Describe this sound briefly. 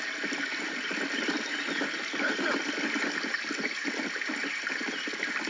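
Steady running water, like a flowing stream, with a continuous gurgle.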